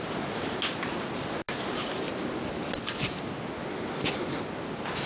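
A steady faint hiss with a handful of short, sharp clicks and ticks scattered through it, the loudest about two and a half seconds in.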